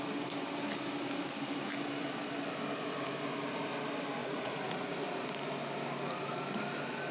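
Distant emergency siren wailing faintly, its pitch sliding down and then climbing again near the end, over a steady background hiss.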